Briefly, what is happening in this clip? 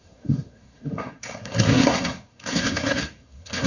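Industrial sewing machine stitching in five short bursts.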